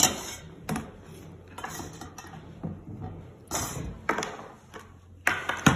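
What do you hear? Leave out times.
Plastic toys knocking and clattering on a wooden tabletop: about a dozen irregular sharp clacks as a toddler bangs and handles them.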